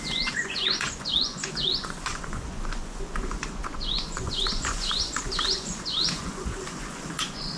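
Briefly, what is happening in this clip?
Wild birds singing, several at once: runs of quick high chirps that sweep up and down.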